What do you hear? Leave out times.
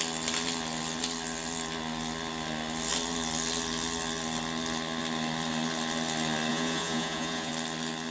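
Lincoln Power MIG 360MP pulsed MIG arc welding a T joint in 3/16-inch steel with .045 wire and 90/10 argon-CO2 gas.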